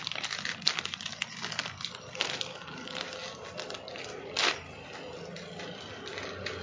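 Clear plastic zip-lock bag crinkling and rustling as hands handle it, in many short crackles, with one louder rustle about four and a half seconds in.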